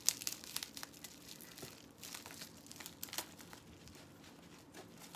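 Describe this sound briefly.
Plastic packaging crinkling and tearing as a small cosmetic package is unwrapped by hand: scattered sharp crackles.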